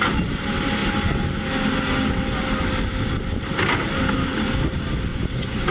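CAT 320D excavator's diesel engine running under digging load, with a steady whine over the rumble. Three short knocks come as the bucket works the rocky soil.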